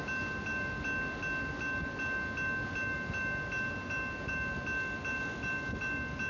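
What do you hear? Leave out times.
Autorack freight train rolling past: a steady rumble and clatter of wheels on rail.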